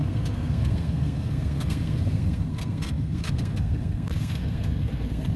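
Steady low engine and road rumble inside the cab of a Suzuki driving slowly on a wet, rutted dirt road. Scattered short knocks and rattles come through now and then.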